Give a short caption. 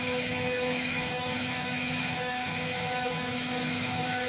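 CNC router spindle running with its bit carving into a wooden panel: a steady whine of several pitches over the hiss of the cut.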